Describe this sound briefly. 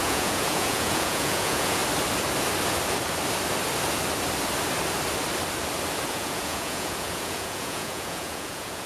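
Waterfall: white water plunging into a rocky pool with a steady, dense rushing noise.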